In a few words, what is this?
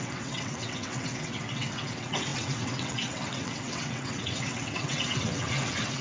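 garden hose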